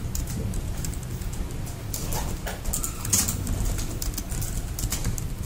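Typing on a laptop keyboard: irregular key clicks, busiest around the middle, over a steady low room rumble.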